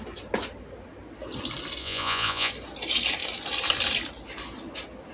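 Water poured from a small container onto the soil of a potted plant: a splashing hiss starting about one and a half seconds in and lasting close to three seconds, after a couple of faint knocks.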